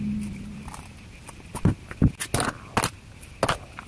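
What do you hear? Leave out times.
Scattered clicks, taps and knocks as a plastic cordless water flosser.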